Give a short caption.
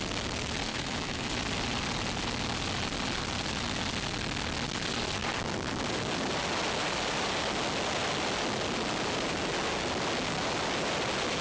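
Wind noise in skydiving freefall: a loud, steady rush of air blasting across the camera's microphone.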